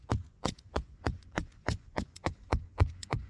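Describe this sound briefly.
A thin wooden stake being driven into sandy soil by striking its top with a knife.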